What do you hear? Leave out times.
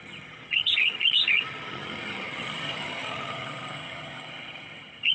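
Caged sooty-headed bulbul singing.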